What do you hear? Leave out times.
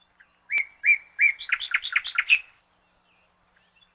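A songbird singing.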